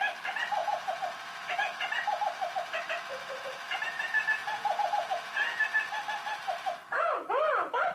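1996 Tickle Me Elmo plush doll's built-in voice giggling, set off by a shake: several runs of quick, high-pitched, evenly spaced 'ha-ha-ha' laughter, with a louder swooping voice near the end.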